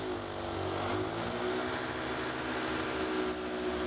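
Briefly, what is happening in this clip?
Pocket bike's small engine revved hard and held at high revs during a burnout, its rear wheel spinning in dirt.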